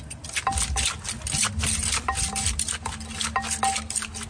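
Wooden pestle knocking in a clay mortar and a spoon clinking against its rim as green papaya salad is pounded and tossed: rapid, irregular knocks and clatter with short ringing clinks, starting just after the beginning.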